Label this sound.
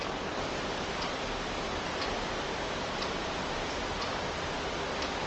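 clock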